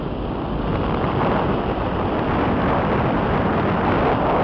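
Wind rushing over the microphone of a camera riding on an RC plane in flight: a steady, loud rush with no clear motor tone, growing a little louder about a second in.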